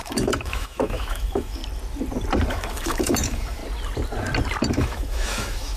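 Rowing a small plastic rowboat: wooden oars dipping and pulling through the water with splashing, and irregular sharp knocks from the oars in their metal oarlocks.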